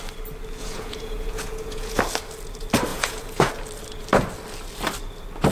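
Footsteps knocking on a hard floor as someone walks away: about six irregular steps starting about two seconds in, the loudest a little past four seconds, over a faint steady hum.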